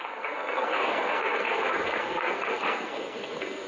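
Audience applauding: dense clapping that swells over the first second, holds, and eases slightly near the end.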